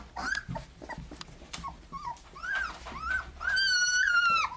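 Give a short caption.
Young Alaskan Malamute puppies whining and squealing.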